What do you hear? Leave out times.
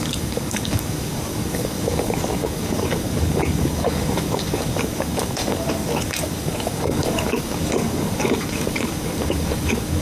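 Close-miked chewing and biting of fried skewered street food.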